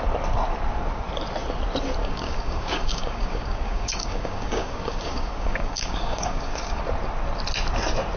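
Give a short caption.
Close-miked chewing and wet mouth sounds of someone eating rice with pork and vegetable pinakbet by hand, with many short smacks and clicks throughout, over a faint low hum.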